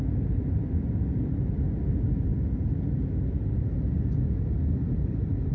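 Steady low rumble of an airliner's jet engines and rushing air, heard inside the passenger cabin during the climb after takeoff.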